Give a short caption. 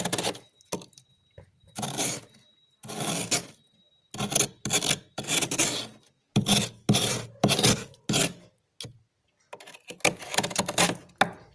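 A metal spoon scraping thick frost off a freezer's walls.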